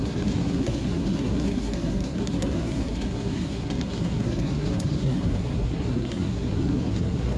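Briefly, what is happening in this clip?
Car driving on a wet road, heard from inside the cabin: a steady low rumble of engine and road with the hiss of tyres on wet asphalt and rain on the windscreen.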